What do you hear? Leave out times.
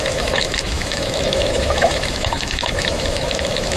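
Underwater water noise on a snorkeler's camera: water sloshing and gurgling, with many scattered sharp clicks throughout.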